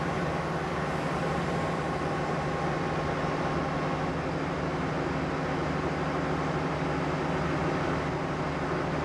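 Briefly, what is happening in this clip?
MLW MX627 diesel-electric locomotive's V12 ALCo 251 engine idling with a steady low drone, while a diesel railcar set pulls slowly away.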